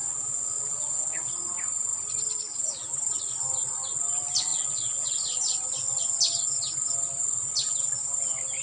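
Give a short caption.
A steady high-pitched insect drone, cricket- or cicada-like.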